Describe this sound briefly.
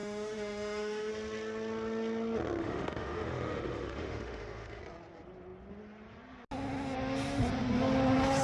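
Toyota GR Yaris Rally1 rally car passing at full attack on several stage runs, its turbocharged engine climbing in pitch through the gears and dropping sharply at each shift or lift.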